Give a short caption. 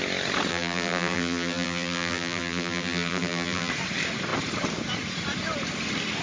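Busy roadside ambience: motor vehicles, motorcycles among them, passing with engine pitch shifting as they go by, under a steady hum of traffic and people's voices.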